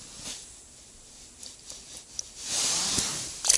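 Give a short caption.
Irregular bursts of rustling and scraping from clothing and hands handling a small ice-fishing rod and a freshly caught roach, with a few sharp clicks.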